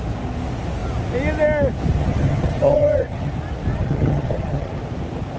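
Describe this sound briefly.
Steady rush of water pouring up a FlowRider wave simulator.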